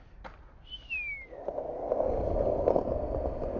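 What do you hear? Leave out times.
Skateboard wheels rolling over concrete.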